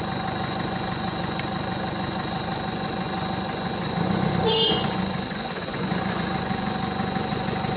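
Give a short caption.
Crickets chirping steadily over a low, steady engine hum, like a vehicle idling.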